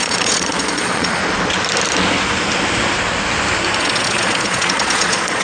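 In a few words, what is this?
fishing reel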